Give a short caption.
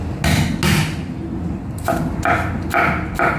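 Chinese cleaver slicing cucumber on a round wooden chopping block: quick runs of sharp knocks of the blade on the wood, broken by short pauses.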